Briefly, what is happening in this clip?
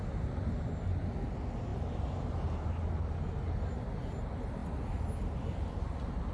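Steady low rumble of distant road traffic, with no distinct events standing out.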